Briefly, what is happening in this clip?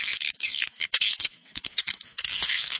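Recorded swiftlet (walet) calls: a dense, unbroken chatter of rapid high chirps, twitters and clicks. It is a swiftlet lure call track ('suara panggil walet'), played to draw swiftlets into a nesting house.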